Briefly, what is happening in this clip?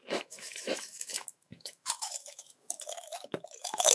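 Close-miked crunching of crisp yam chips being bitten and chewed.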